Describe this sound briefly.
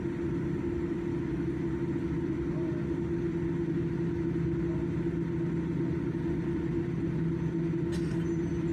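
Boeing 787-9 engines idling on the ground, heard from inside the passenger cabin: a steady hum with a constant drone over a low rumble.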